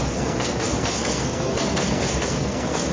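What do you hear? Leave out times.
Diesel freight locomotive ND602 approaching across a girder bridge.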